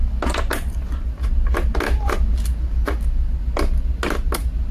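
About a dozen small, irregular clicks and taps from a screwdriver and fingers working screws out of a laptop's plastic bottom case, over a steady low hum.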